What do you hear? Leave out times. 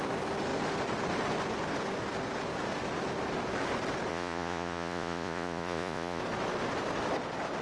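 Motorcycle engine running under way, with a steady rush of wind.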